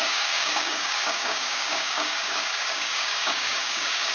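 Shredded chicken and masala sizzling in a non-stick kadai on high flame, with a wooden spatula stirring and scraping through it in repeated strokes under a steady frying hiss.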